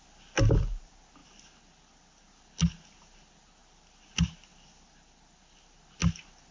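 Fire axe chopping into a frozen spruce log while bucking it: five sharp strokes about one and a half to two seconds apart. The first stroke is the loudest.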